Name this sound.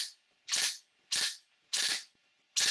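airsoft gun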